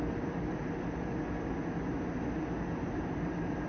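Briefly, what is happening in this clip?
Steady cabin noise of an Airbus A320neo in flight, heard from a window seat beside its Pratt & Whitney geared turbofan engine: an even rush of engine and airflow with a low steady hum.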